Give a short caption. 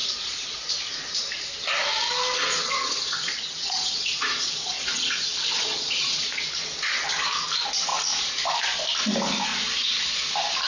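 Water spraying from a handheld shower head and splashing in shallow bath water, with many small irregular splashes.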